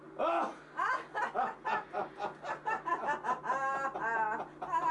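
A person laughing: a long run of short, pitched ha-ha sounds starting about half a second in, over a steady low hum.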